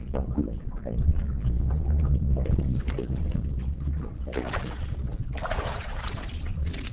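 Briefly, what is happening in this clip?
Wind rumbling on the microphone aboard a bass boat, with water lapping at the hull and scattered knocks on the deck.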